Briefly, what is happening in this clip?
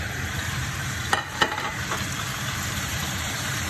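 Ground-beef patties sizzling steadily as they fry in oil in a nonstick frying pan.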